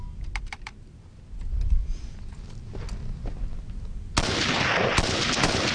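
A few sharp clicks as a Zastava M70AB2 7.62×39 mm rifle is handled. About four seconds in, it opens up in a continuous full-automatic burst that echoes off the earth bank.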